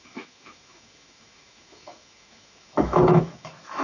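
Household objects being handled: a few faint taps, then a short clatter of knocks about three seconds in.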